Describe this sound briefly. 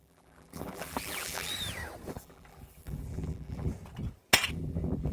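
A metal awning pole being taken down and handled.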